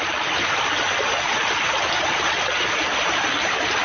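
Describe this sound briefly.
Shallow, rocky forest creek running: a steady rush and trickle of water over stones.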